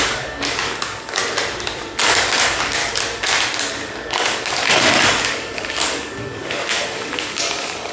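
Plastic candy packets crinkling and rustling as they are handled, in a run of short irregular bursts with the loudest about four and a half seconds in.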